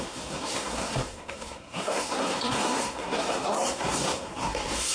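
Cardboard shipping box handled and opened by hand: flaps and cardboard rubbing, scraping and rustling in uneven bursts, loudest a little past the middle.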